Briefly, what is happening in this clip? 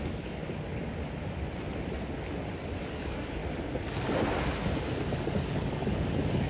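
Range Rover Sport's engine running as it wades through a shallow river, with water washing and splashing around the wheels.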